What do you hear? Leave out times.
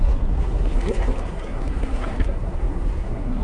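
Outdoor field-recording ambience: a steady noisy wash with a few faint chirps.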